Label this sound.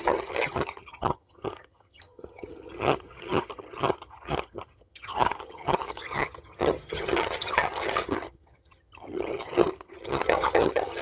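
ice chewing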